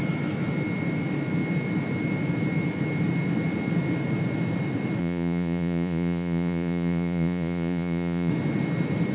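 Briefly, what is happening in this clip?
Steady cabin noise of a Boeing 747-400 in cruise flight, heard from a window seat over the wing: the even low rumble of its Pratt & Whitney PW4000-series turbofans and rushing airflow, with a thin steady whine on top.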